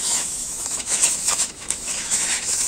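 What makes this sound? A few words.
paper towel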